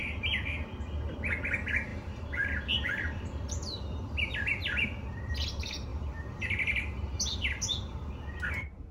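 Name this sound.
songbird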